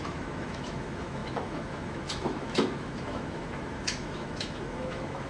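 Close-up eating sounds of crab and shrimp: irregular sharp clicks from chewing and from pulling meat out of the shell, about eight in all, the loudest near the start and about two and a half and three and a half seconds in.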